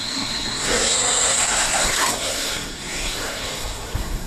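FPV quadcopter's motors and propellers spinning up from idle for takeoff: a whine that rises sharply about a second in and stays loud for about a second, then wavers up and down in pitch and fades as the quad flies off.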